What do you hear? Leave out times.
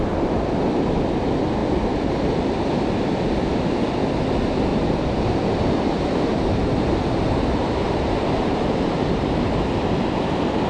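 Ocean surf: waves breaking and foamy wash running up over flat beach sand, a steady rush with no distinct breaks.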